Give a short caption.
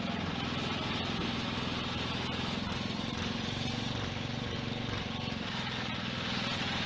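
1963 Wheel Horse 633 garden tractor's single-cylinder engine running steadily, its pitch and loudness wavering a little as it moves.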